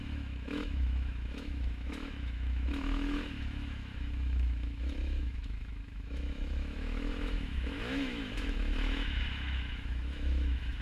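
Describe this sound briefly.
A motor vehicle's engine running steadily under way, its pitch rising and falling as it revs, with a constant low rumble and intermittent knocks and rattles.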